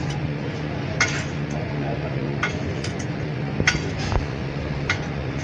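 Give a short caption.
Iron rod clinking and scraping against a steel crucible while molten aluminium is stirred and skimmed of dross: several sharp, separate metal clinks over a steady low hum.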